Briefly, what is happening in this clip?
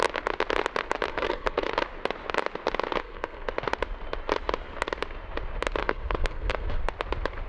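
Aerial fireworks display: a continuous dense crackle of many small pops from crackling and glitter shells, over deep booms of bursting shells.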